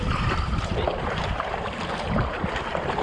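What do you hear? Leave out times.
Kayak paddles dipping and splashing at an irregular pace, with water lapping along the hulls and wind buffeting the microphone.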